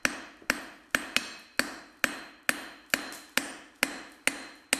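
Hand hammer striking a hot tapered bar on the anvil face at a steady rhythm of about two blows a second, each blow followed by a short decaying ring. This is the stage of knocking the corners off an octagonal taper, with the bar rotated to the next corner between blows.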